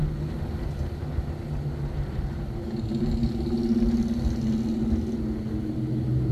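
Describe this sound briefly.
Jeep engine running while driving, its pitch shifting up and down over the stretch.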